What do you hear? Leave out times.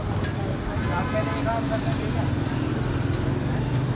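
Steady low hum of street and traffic noise with faint background voices. A few light clicks come from a metal spoon scooping spice mix into clay pots.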